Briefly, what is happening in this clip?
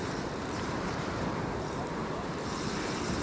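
Ocean surf breaking and washing over a rock ledge: a steady, loud rushing of water.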